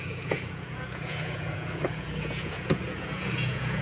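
A few light clicks as hands handle and tighten the metal hydraulic pipe fitting on a car's clutch master cylinder, over a steady low hum.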